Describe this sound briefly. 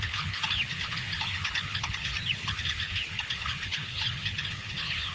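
Bittern chicks calling at the nest: many short, high begging calls repeated over a steady low rumble.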